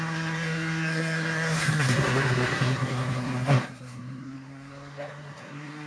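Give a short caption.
Juiceman electric juicer's motor running with a steady hum.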